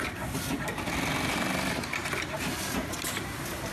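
Industrial sewing machines running, a steady mechanical rattle with irregular sharp clicks.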